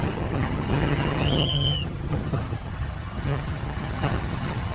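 Sea waves washing in and breaking over shallow water, with wind buffeting the microphone; the wash swells about a second in. A short, high whistle-like tone sounds about one and a half seconds in.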